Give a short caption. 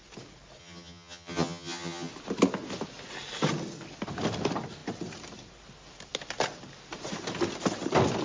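Rustling of stiff paper wrapping and cardboard, with irregular knocks and thuds, as a cardboard box of packets is searched through by hand.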